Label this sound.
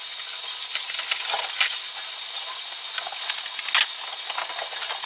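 handling noise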